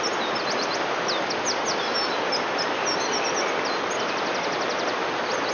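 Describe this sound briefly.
Steady rush of flowing river water.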